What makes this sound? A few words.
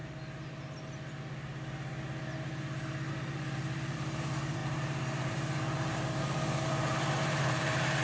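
diesel locomotive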